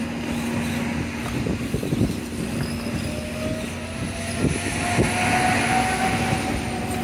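Small electric motor and gears of a 1/24-scale RC rock crawler whining as it creeps over rocks, the whine rising slightly in pitch through the second half. There are a couple of sharp clicks of tyres and chassis on stones past the middle, over a steady low hum.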